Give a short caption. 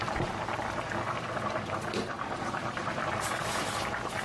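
Stockpot of blue crabs at a rolling boil, bubbling and crackling steadily.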